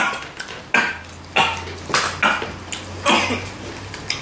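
A person coughing in a quick series of about six sharp coughs, brought on by the burn of a hot chili pepper just eaten.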